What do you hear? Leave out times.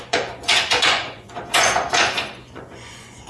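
Steel carriage bolts on pull wires scraping, rattling and clinking against the inside of a pickup's steel frame rail as they are fed up through the frame holes for fifth-wheel hitch rails, in irregular bursts with short pauses.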